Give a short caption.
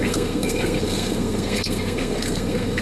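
A person chewing a mouthful of a McDonald's Grand Mac hamburger, with soft wet mouth noises over a steady low hum.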